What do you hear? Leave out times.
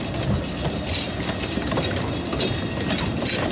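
Narrow-gauge steam train pulling away and running past, its coaches rumbling and its wheels clicking over the rail joints.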